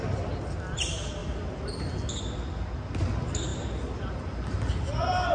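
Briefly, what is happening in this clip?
Indoor volleyball play in a large gymnasium: sharp slaps of the ball being struck and hitting the floor, with players shouting calls, all echoing in the hall.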